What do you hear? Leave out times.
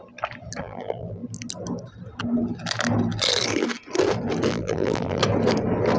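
Someone eating a pani puri (golgappa) whole: a few faint mouth clicks.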